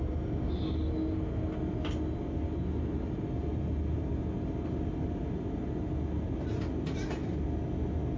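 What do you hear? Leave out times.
Locomotive running along the track, heard from inside the driver's cab.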